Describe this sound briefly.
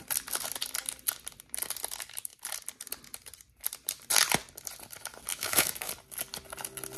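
Foil Pokémon trading card booster pack being crinkled and torn open by hand: a continuous run of sharp crackles and rips.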